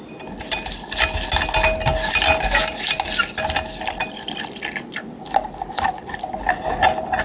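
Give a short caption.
Wire whisk stirring and rapidly clinking against a small enamel saucepan.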